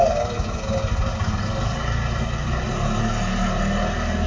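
Low, steady rumble of motor vehicle engines running close by: a motorcycle moving off and a small box truck in the lane.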